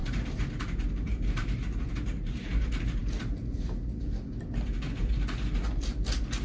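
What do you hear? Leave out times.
Irregular light clicks and taps, at times in quick runs, over a steady low hum.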